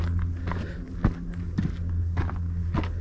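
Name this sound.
footsteps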